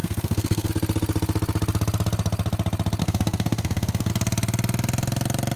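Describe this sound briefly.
1983 Kawasaki KLT200 three-wheeler's single-cylinder four-stroke engine running as it is ridden, its pitch rising and falling with the throttle.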